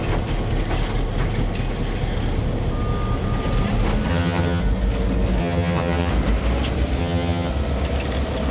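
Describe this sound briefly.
CN EMD GP9RM diesel locomotives rumbling past slowly at close range, with a faint whine sliding up and down several times.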